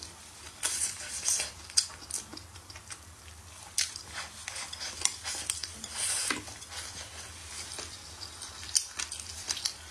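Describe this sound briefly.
Chewing and mouth sounds of someone eating, with many short sharp clicks, and chopsticks now and then clicking against the plate, over a low steady hum.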